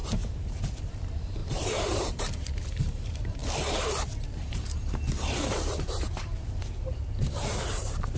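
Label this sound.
vegetable peeling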